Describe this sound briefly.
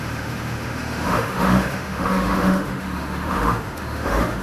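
Nissan Patrol Y60 engine running through its newly made single stainless-steel exhaust pipe, its note rising and falling several times.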